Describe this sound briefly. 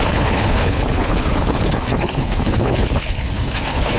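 Mountain bike descending a rough trail at speed: steady wind rush on the action camera's microphone over tyre noise and the bike's rattle, with frequent knocks from bumps and a low steady hum underneath.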